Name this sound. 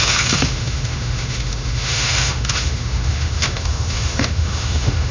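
paste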